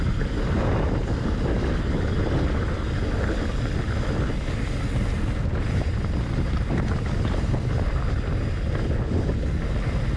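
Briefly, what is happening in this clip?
Heavy wind buffeting the microphone during a mountain-bike ride on a dirt singletrack, with scattered clicks and rattles.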